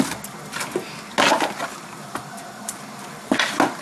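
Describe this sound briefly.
Sharp knocks and clatter of a utensil against a cooking pot while the stew is mixed: several scattered hits.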